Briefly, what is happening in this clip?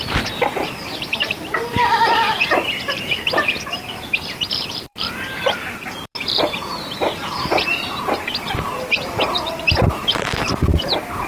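A brood of baby chicks peeping in quick, high, overlapping chirps as they feed, with a mother hen clucking low now and then.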